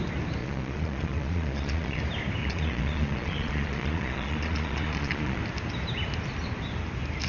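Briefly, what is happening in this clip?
Outdoor ambience.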